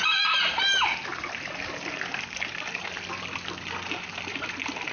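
A rooster crows once near the start, a call of about a second that falls off at the end, over a steady faint trickle of water into a pond.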